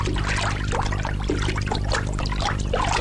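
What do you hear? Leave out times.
Water.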